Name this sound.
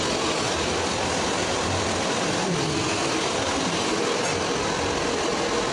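hair dryer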